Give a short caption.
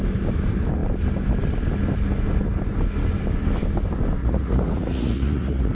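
Heavy wind buffeting the microphone on a moving vehicle, over a steady low engine hum.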